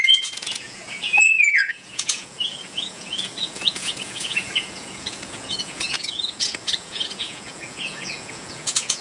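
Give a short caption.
White-rumped shama (murai batu) singing.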